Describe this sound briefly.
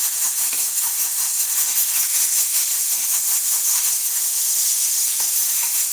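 Eggplant slices shallow-frying in oil in a steel kadhai: a steady hiss of sizzling, with a few clicks and scrapes of a metal spatula turning the slices.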